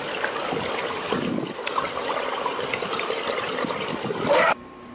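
Swimming-pool water sloshing and splashing, with a short, much louder burst about four and a half seconds in that cuts off suddenly.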